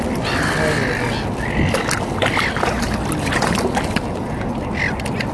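Outdoor waterside ambience: short bird calls a few times, with several sharp clicks or knocks between about two and four and a half seconds in, over steady low background noise.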